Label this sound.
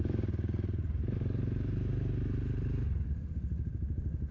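motorcycle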